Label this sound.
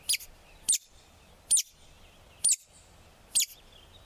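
bird call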